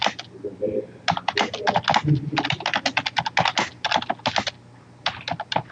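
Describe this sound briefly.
Typing on a computer keyboard: quick runs of keystrokes broken by short pauses.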